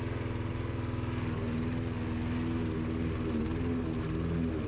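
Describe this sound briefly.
Walk-behind petrol lawn mower's single-cylinder engine running at a steady speed.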